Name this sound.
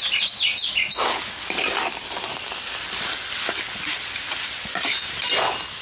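wok stirring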